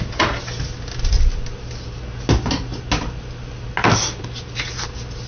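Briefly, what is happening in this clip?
Scattered sharp clicks and knocks of a plastic scoring board and stylus being handled and set aside.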